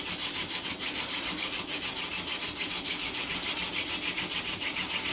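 Horseweed hand drill spindle spun between the palms and grinding into a Western Red Cedar hearth board, a rapid, even rhythm of wooden scraping at about six or seven strokes a second. The board is warming up and the notch is filling with hot dust as the friction builds toward an ember.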